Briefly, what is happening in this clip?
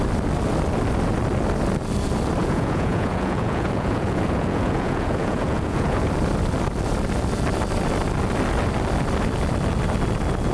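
Motors and propellers of a remote-controlled hovering aircraft carrying the camera, a loud, steady whir heard from on board with wind rushing over the microphone.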